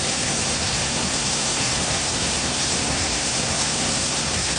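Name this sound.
aircraft engine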